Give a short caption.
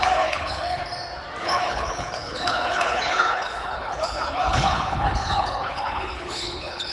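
Volleyball rally in a gymnasium: players' voices calling and shouting, with the slaps of the ball off hands and floor, echoing in the large hall.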